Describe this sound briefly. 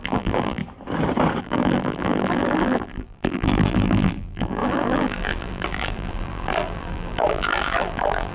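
A knife peeling and cutting a red onion, with scattered clicks and knocks.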